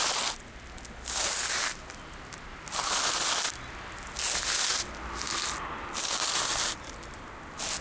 Shoes dragging on gravel OWI
shoes dragging on gravel
dragging, gravel, shoes